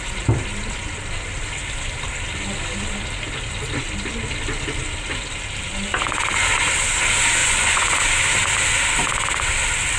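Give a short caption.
Ground spice paste frying in hot oil in a granite-coated wok, sizzling and hissing while a wooden spatula stirs and scrapes it around the pan.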